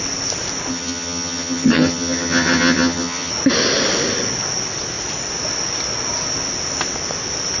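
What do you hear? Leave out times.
Insect chorus: a steady high-pitched trilling.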